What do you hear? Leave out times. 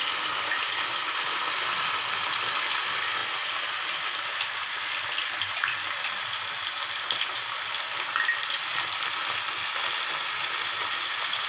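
Batter-coated anchovies deep-frying in hot oil: a loud, steady sizzle with fine crackles that slowly eases off as the frying settles.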